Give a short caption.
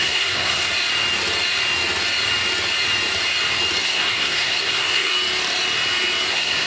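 A short knock.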